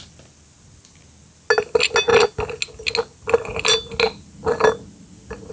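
Dry chunks of edible clay clinking against a hard plate as they are handled and rearranged. The clinks come in a quick, irregular run from about one and a half seconds in, each with a short ringing note, then tail off near the end.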